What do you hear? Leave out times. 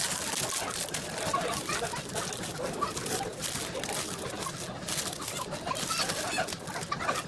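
Plastic snack packets crinkling as they are handled and set into wire baskets. Birds, chickens among them, call in short scattered notes in the background.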